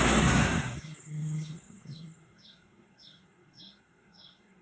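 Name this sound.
bird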